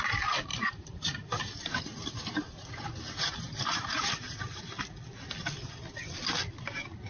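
Cardboard and tissue paper rustling and scraping as an inner box is slid out of its outer carton by hand, with scattered light clicks and crinkles.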